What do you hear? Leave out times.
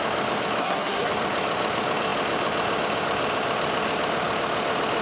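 Ship's diesel generator engine idling on a no-load test run just after its overhaul, a steady mechanical running clatter.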